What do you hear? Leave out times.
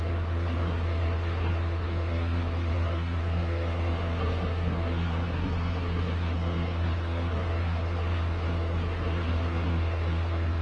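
Cessna 152's four-cylinder Lycoming O-235 engine and propeller droning steadily in cruise flight, heard inside the cabin as a loud, even low hum with overtones.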